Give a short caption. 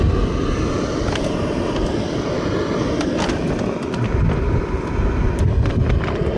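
Portable gas camp stove burner running steadily, boiling water for cooking. A few light clicks and low knocks of pots and handling come through over it.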